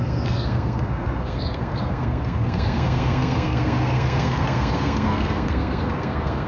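Outdoor ambience: a steady low rumble with light ticking footsteps and a few faint high chirps.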